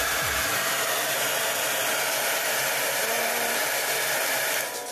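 Handheld electric hair dryer blowing steadily, a loud even rush of air and motor that cuts off suddenly near the end.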